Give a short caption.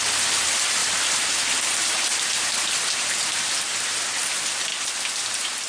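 Steady rain falling.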